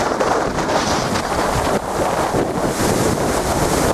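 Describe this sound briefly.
Strong wind buffeting the microphone over the steady wash of storm waves breaking against a brick sea wall and pouring back off it.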